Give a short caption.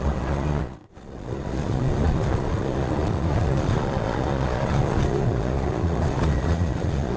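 Train rolling along the track: a steady rumble with the wheels clicking over rail joints.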